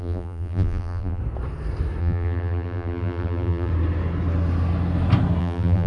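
Heavy truck engine running with a steady low hum that grows louder about two seconds in, with a few sharp clicks.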